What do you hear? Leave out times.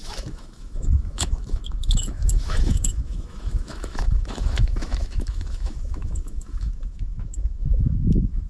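A mule being saddled: tack creaking and rattling and hooves shifting on gravel, over a heavy low rumble that rises and falls.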